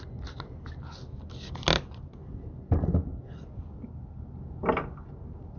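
A cordless drill being handled and set down on a wooden workbench: light clicks, a sharp click about two seconds in, then two knocks about a second and two seconds later.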